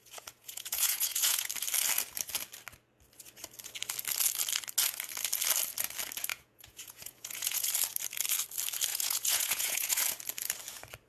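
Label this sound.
card pack wrapper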